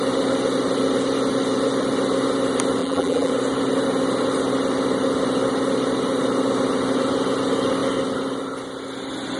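Engine idling with a steady low hum, from a heavy vehicle working at the loaded bee truck. It dips briefly about three-quarters of the way through, then picks up again.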